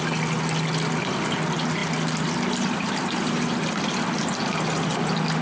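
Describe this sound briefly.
Water trickling steadily from a milk-can fountain, spilling over the rim of the metal can and running down its sides into a stone-filled basin, with a few sharper splashes.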